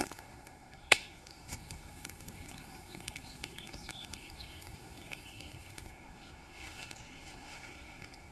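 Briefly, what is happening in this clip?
Outdoor woodland background with small songbirds singing short, quick chirping phrases on and off. A few sharp clicks or snaps cut through.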